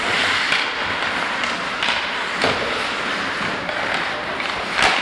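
Ice hockey play: skate blades scraping across the ice under a steady hiss, with several sharp clacks of sticks and puck, the loudest about five seconds in.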